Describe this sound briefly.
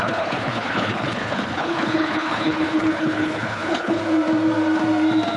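Gymnasium crowd noise from packed stands.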